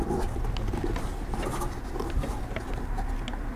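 Hands handling a leather work boot: faint, scattered light clicks over a low steady hum.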